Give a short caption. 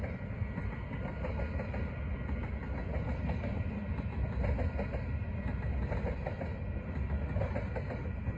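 Freight cars of a mixed manifest train, covered hoppers, boxcars and tank cars, rolling past at speed: a steady rumble of steel wheels on the rails, heaviest in the low end.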